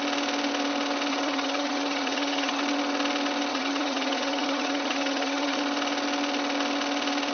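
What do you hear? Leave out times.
Film projector running steadily: a constant motor hum and mechanical whir over an even hiss.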